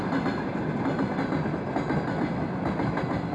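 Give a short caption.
Freight train wagons (tank cars and a boxcar) rolling past close by, wheels clacking over the rail joints with a dense, rumbling rattle.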